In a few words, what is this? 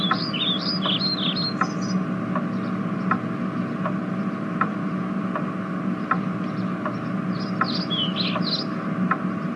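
birds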